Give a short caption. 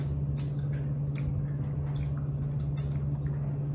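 Baby monkey sucking and chewing on a lollipop-style candy stick.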